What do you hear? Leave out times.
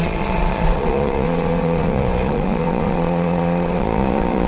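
Toyota MR2 race car's mid-mounted engine heard from inside the cabin, running hard at high revs.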